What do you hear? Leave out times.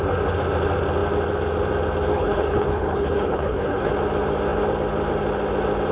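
DJI Phantom quadcopter's electric motors and propellers running steadily in flight, heard from the camera on board: an even hum of several held pitches over a rushing haze.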